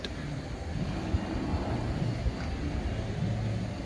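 Outdoor ambience: a steady low rumble with faint distant voices.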